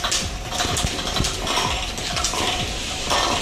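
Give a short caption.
Electric butterfly cat toy running: its small motor whirs steadily under quick ratcheting clicks and rattles, with sharper irregular knocks as a cat paws at the spinning feathered butterfly.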